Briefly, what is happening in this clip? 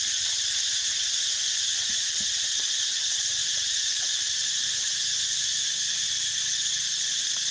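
A steady insect chorus: a continuous, high-pitched drone of chirring insects that holds unchanged.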